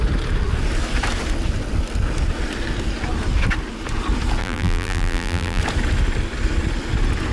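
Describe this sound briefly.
Mountain bike descending a dirt trail: wind buffeting the microphone over a steady rumble of knobby tyres on packed dirt, with scattered knocks and rattles from the bike over bumps.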